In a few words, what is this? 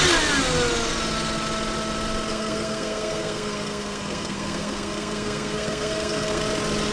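van engine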